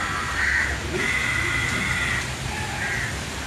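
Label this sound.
kitten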